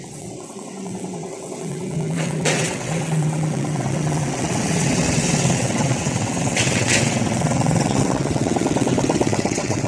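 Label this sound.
engine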